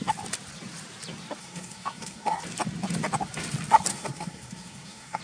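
Rooster clucking in short, scattered calls, among scuffling and sharp clicks; the loudest click comes just after three and a half seconds in.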